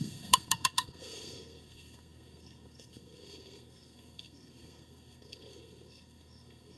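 Hands working PVC pipe and fittings while cementing a joint, with four quick sharp clicks about half a second in. After that, faint short high-pitched chirps repeat every half second or so.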